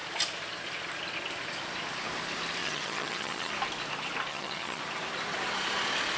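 Hot oil sizzling steadily as battered fritters deep-fry in a wok, with one short metal clink just after the start and a low steady hum joining about one and a half seconds in.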